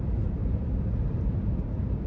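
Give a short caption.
Steady road and engine noise inside a car cruising at highway speed: a constant low rumble with no separate events.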